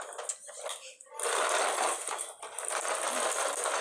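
Rustling and clattering of objects being handled: a few light clicks, then dense, louder rustling and rattling from about one and a half seconds in.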